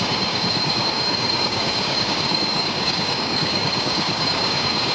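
Mi-8 helicopter's twin turboshaft engines running at close range: a steady high turbine whine over dense, fluttering noise from the rotor and exhaust.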